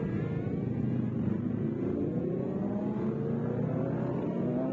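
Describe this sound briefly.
Several sport motorcycles revving and accelerating, their engine notes rising in pitch again and again.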